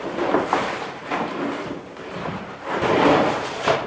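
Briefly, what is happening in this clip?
Stiff tar paper rustling and crinkling as a sheet is held up and smoothed against a board wall, with several sharp clacks as it is fastened.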